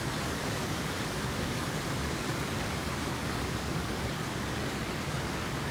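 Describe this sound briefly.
Steady rushing of a small woodland brook tumbling over rocks, an even hiss of water.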